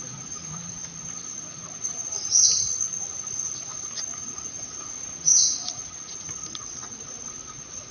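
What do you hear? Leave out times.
Outdoor insects trilling in one continuous high-pitched drone.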